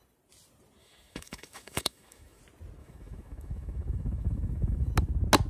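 Air from a running ceiling fan buffeting the microphone: a low rumble that builds up about halfway through and stays loud. A few sharp clicks come before it, and two more near the end.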